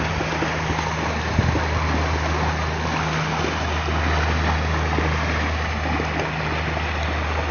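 Water buffalo wading through shallow water, with an even wash of water and wind noise and a steady low hum underneath; a single low thump about one and a half seconds in.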